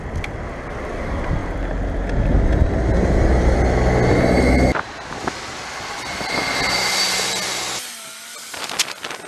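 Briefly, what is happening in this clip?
Wind buffeting the microphone of a bicycle-mounted camera while riding, with a double-decker bus running close alongside. Between these come stretches of clicking and rattling from the bike.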